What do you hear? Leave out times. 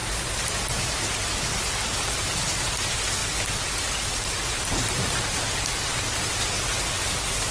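Heavy rain falling steadily, a dense hiss of drops.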